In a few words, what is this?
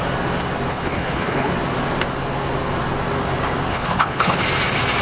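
cordless drill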